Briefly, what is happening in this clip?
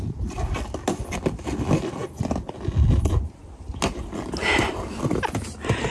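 A small puppy scuffling on gravel and mouthing a latex balloon, with irregular scrapes, rubs and taps.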